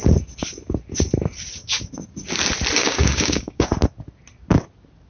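Rustling, crinkling and light clicks of movement around a wire dog crate, with a denser rustle about two and a half seconds in and a single dull knock about four and a half seconds in.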